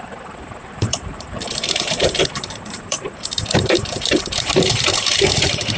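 Fabric pieces and lace trim rustling and being handled at a sewing machine, with irregular clicks and light taps from the machine's presser foot and metal parts.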